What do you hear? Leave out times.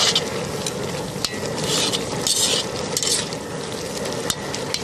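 Minced mutton sizzling in a large kadai as its liquid cooks off, stirred and scraped with a long metal ladle. Several sharp clinks of the ladle against the pan stand out over the steady hiss.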